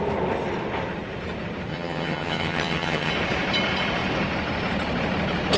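Combustion engine of a petrol- or diesel-engined tram running with a steady low rumble, with a sharp click near the end.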